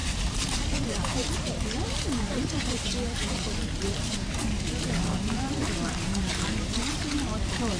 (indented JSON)
{
  "title": "gravel path, Ginkakuji gardens - walkers",
  "date": "2014-11-02 15:12:00",
  "description": "steps gardens sonority",
  "latitude": "35.03",
  "longitude": "135.80",
  "altitude": "96",
  "timezone": "Asia/Tokyo"
}